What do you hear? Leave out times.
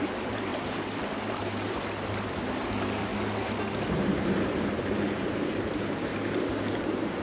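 A creek running full, water rushing steadily over small drops.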